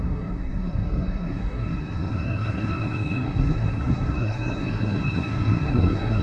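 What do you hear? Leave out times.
Deutsche Bahn ICE electric high-speed train rolling along the platform.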